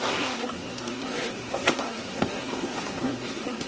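A person chewing a bite of tender chicken, faint, with a short hiss near the start and a few soft clicks.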